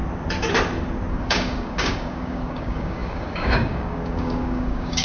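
Metal parts of a brake lathe arbor clinking and knocking as the spindle nut and adapters are worked off and the brake drum is lifted off, a few separate clicks, then a louder metallic clatter near the end as the drum's anti-chatter spring snaps off.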